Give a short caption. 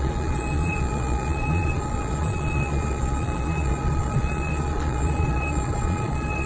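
Electric scissor lift's DC hydraulic pump motor running steadily as the platform rises: an even low hum with faint high tones over it.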